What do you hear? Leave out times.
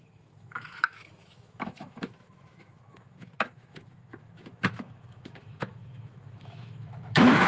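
Plastic lid and jar of an electric blender knocking and clicking as they are fitted into place.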